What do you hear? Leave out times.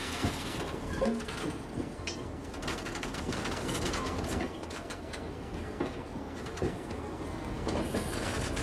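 Passenger coaches of the Cuyahoga Valley Scenic Railroad train rolling past close by, their wheels clattering over the rail joints in a steady run of clicks and knocks.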